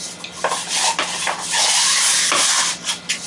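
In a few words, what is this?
blood pressure cuff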